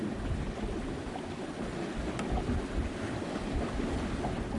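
Sea water washing against a sailboat's hull with wind rumbling in uneven low swells, and a couple of faint sharp ticks.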